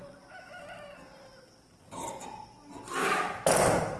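Handling of cut cotton blouse cloth on a wooden table: scissors trim the cloth at the very start, then hands slide and smooth the fabric flat, in several brushing rustles with the loudest just before the end. A faint, wavering pitched call sounds in the background in the first two seconds.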